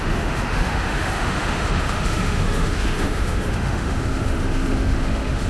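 Road traffic: cars driving past on a city street, a steady mix of tyre and engine noise, with a faint steady hum for a couple of seconds after the midpoint.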